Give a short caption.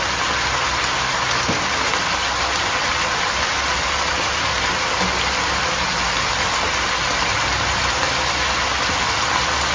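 Diced sweet potatoes simmering in a little water in a non-stick wok, a steady sizzle.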